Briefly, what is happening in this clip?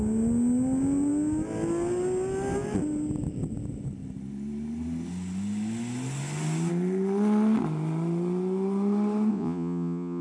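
Porsche 991 GT3's naturally aspirated flat-six, through a GMG sport exhaust, accelerating hard up through the gears. The pitch climbs steeply and drops at each of three quick upshifts.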